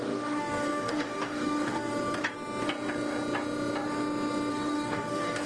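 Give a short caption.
Hydraulic forging press running with a steady whine of several tones and occasional clicks as it squeezes a red-hot truck leaf spring.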